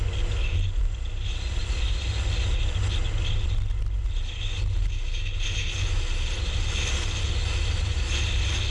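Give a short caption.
Steady low rumble of a car on the move, made up mostly of wind buffeting the camera's microphone and road noise.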